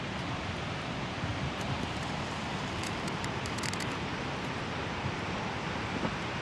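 Steady wind of a snowstorm blowing, with wind noise on the microphone, and a few faint high ticks about two and a half to three and a half seconds in.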